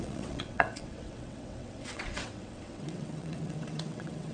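A few light clicks of a metal whisk against a glass bowl as thick custard is stirred, over a low steady hum.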